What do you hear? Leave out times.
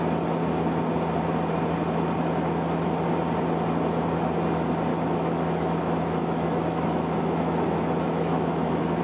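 Saab 340B's turboprop engines and propellers droning inside the cabin on descent: a steady deep hum with a couple of steady higher tones over an even rushing noise, unchanging throughout.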